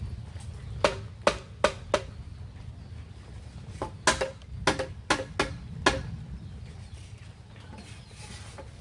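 Hammer blows on a bamboo frame: four quick strikes about half a second in, then a second run of six strikes a few seconds later, each a sharp knock with a short hollow ring.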